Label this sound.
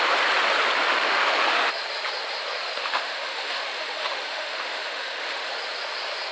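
water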